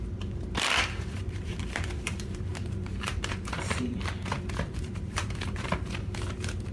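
A tarot deck being shuffled by hand: one loud card swish about half a second in, then a steady run of light card clicks and rustles.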